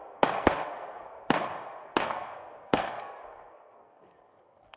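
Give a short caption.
A string of about a dozen gunshots from a 3-gun competitor's firearms, each sharp crack trailing off in a long echo.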